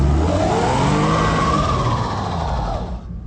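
Toyota SUV's engine revving up and back down over about three seconds while its wheels spin in deep snow, with a loud hiss of tyres and snow under it. The car is stuck on its belly.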